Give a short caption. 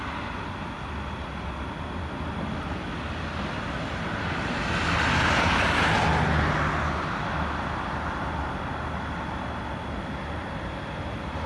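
Road traffic.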